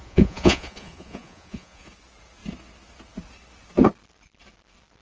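Handling noises: a handful of short knocks and thuds as things are moved and set down, the loudest right at the start and about four seconds in.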